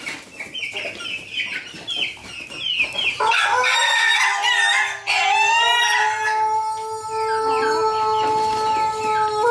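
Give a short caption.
A flock of young pelung, bangkok and ketawa cross chickens peeping and clucking.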